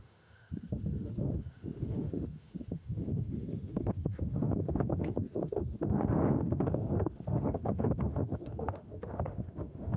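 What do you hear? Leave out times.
Wind buffeting the microphone.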